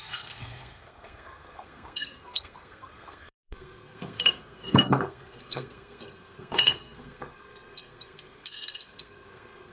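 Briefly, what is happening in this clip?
Steel pillow-block bearings and a rusty pulley clinking and knocking as they are handled and fitted by hand, in scattered sharp taps.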